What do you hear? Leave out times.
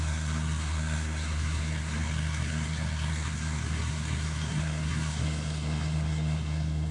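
Cessna 170A's six-cylinder piston engine and propeller running steadily at taxi power as the plane rolls past.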